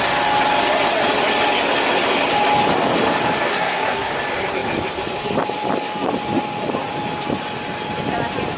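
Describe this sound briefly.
Double-decker tour bus engine running close by, with people talking in the background.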